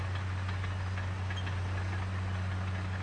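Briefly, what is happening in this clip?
John Deere crawler dozer's diesel engine running steadily as the machine pushes and levels gravel with its blade.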